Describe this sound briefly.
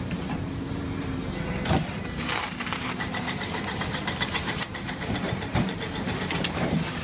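Hydraulic vibro ripper on an excavator breaking rock: the tooth chatters against the stone in a dense, rapid rattle over the steady running of the excavator's diesel engine, with a few louder knocks of stone now and then.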